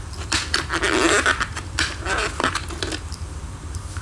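Handling of a plastic compact cassette: sharp clicks about half a second and two seconds in, with soft rubbing between them, as the tape reels are turned by hand to check that the tape moves freely after the pressure pad is replaced.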